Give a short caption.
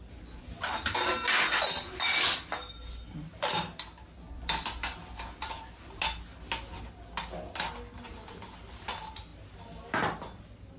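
Brass utensils clinking and knocking against each other as they are handled.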